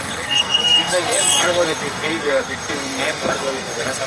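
Street traffic noise with faint background voices of people talking, and a couple of brief high-pitched beeps in the first two seconds.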